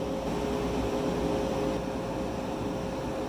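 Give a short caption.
Universal VLS 3.60 laser cutter running a job on quarter-inch olive wood: a steady machine hum with two steady tones and a hiss.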